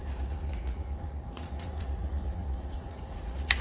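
Paper pages of a tag pad being handled and flipped open, giving soft rustles and small light clicks, the sharpest near the end, over a steady low hum.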